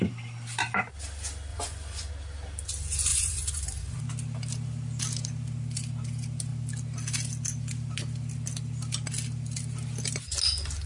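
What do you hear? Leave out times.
Light kitchen handling sounds: sharp clicks and taps as tofu slices and toppings are set into a wok and a ceramic bowl is knocked and scraped while a chunky green-onion sauce is tipped out of it. A low steady hum runs underneath.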